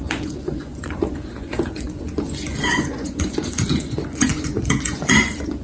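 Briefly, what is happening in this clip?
Forks tapping and scraping on plates during a meal: a few light, scattered clicks.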